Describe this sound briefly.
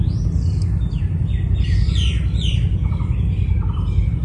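Birds chirping.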